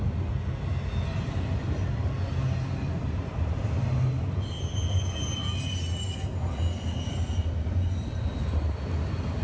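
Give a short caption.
CN double-stack intermodal freight train rolling past: the container well cars' wheels run on the rails in a steady, loud rumble.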